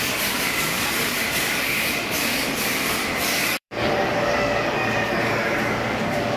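Steady, loud background din of a busy indoor amusement hall, a reverberant mix of crowd and machine noise with no clear voice standing out. It breaks off for an instant about four seconds in.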